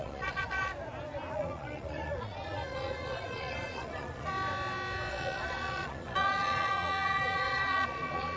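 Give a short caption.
Vehicle horns sounding in long, steady, overlapping blasts at different pitches over the noise of a large crowd.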